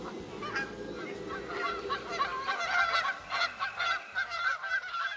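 A flock of geese honking: many short, overlapping calls, busiest in the middle and dropping away near the end.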